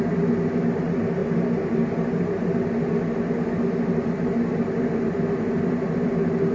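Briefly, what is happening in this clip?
Steady mechanical hum with a low drone that does not change.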